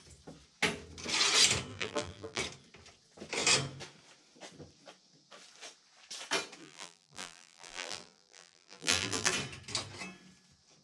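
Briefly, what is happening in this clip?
Irregular metallic clanks, clicks and rattles of hand tools and furnace sheet metal being handled around the blower housing.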